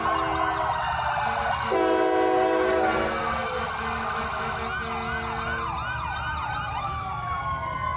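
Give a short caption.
Several emergency-vehicle sirens wailing at once, their tones overlapping as they rise and fall.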